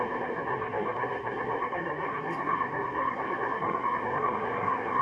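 Garden-scale geared Shay-type model locomotive running close by, a loud steady whir of its drive gearing and wheels rolling on the rails.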